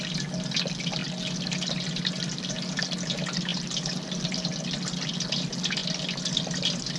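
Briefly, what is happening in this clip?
Bird-bath fountain bubbler: water wells up and splashes steadily into a glazed bowl, with small drips and a low steady hum underneath.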